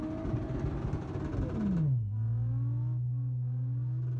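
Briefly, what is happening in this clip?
Car engine revving.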